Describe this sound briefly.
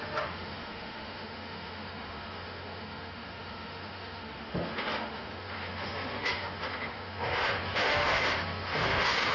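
A Caterpillar hydraulic excavator's diesel engine runs with a steady hum. Several loud bursts of crashing and scraping rise over it as the machine breaks down a cinder-block building and moves the rubble.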